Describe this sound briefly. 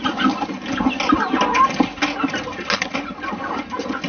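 A flock of Cheongye chickens clucking and chattering in the coop.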